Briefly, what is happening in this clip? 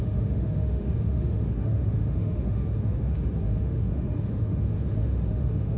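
Loud, steady cabin noise inside an Embraer 175 jet airliner on descent: its General Electric CF34 turbofan engines and the airflow make a constant low rumble, with a faint steady hum over it.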